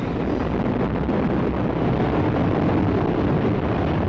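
Wind buffeting the microphone: a steady, loud rushing noise with a fluttering low end and no distinct engine tone.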